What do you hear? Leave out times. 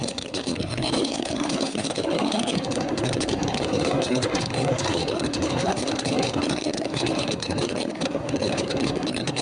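Bicycle being ridden, picked up close on an action camera: steady road and wind noise with frequent short rattling clicks.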